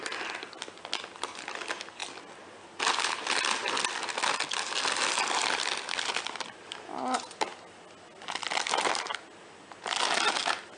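A crinkly potato-chip bag rustling and crackling in bursts as a hand rummages inside it and a face is pushed into it. The longest, loudest burst starts about three seconds in and lasts a few seconds, with shorter bursts after it.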